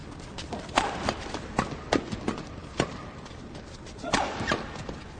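Badminton rackets striking the shuttlecock back and forth in a fast doubles rally. The loudest sharp cracks come roughly once a second, with fainter taps from players' feet on the court between them.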